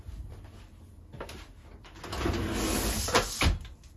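Plastic bi-fold bathroom door being pushed open along its track: a faint knock, then about a second of rattling slide, ending in two sharp clacks as the panels fold.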